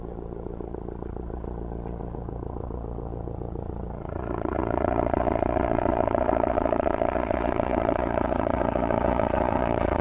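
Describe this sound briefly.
Bell 427 twin-turbine helicopter coming in to land, its rotor beating over the engines.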